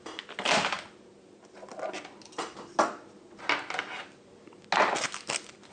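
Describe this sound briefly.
Packaging and paper rustling and crinkling as items are gathered up and handled on a desk, with several brief sharp handling noises.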